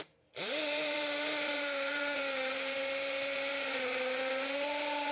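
Workfix ID13100 21 V cordless hammer drill boring into a concrete block in hammer mode: a short burst, a stop of under half a second, then steady drilling with the motor holding an even pitch.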